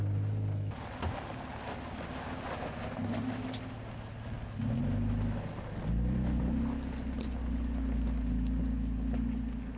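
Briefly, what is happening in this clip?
Toyota Tacoma pickup engines revving up and down again and again as the trucks crawl up a rocky ledge, with a deep rumble and a few sharp knocks from the rocks.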